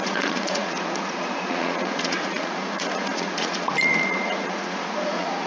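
Scattered light clicks of a computer keyboard being typed on, over a steady background hum and hiss. About three and a half seconds in, a short steady high tone sounds for under a second.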